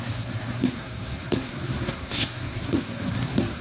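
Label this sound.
glitter shaker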